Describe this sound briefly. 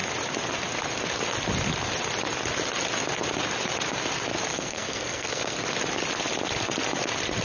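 Rain falling on forest foliage and leaf litter.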